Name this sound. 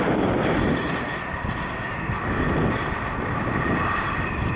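wind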